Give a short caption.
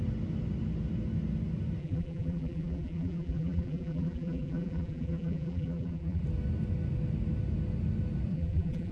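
Jet airliner cabin noise heard from a window seat.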